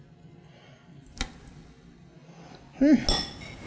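Metal spoon clinking against a metal springform pan while spreading and scooping food: one light clink about one and a half seconds in, and a louder, ringing clink near the end, with a brief murmured voice sound just before it.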